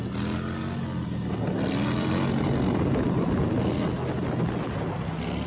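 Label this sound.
motorcycle engine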